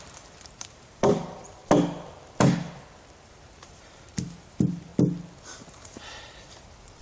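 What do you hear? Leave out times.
Adze blade chopping into a red pine log while hewing it square.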